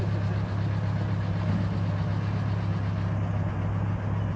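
Vintage Lincoln car engine idling, a steady low hum.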